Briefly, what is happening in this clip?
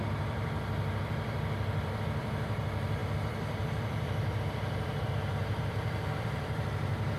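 Diesel engine of a Cat hydraulic excavator running steadily while it lifts a pipe.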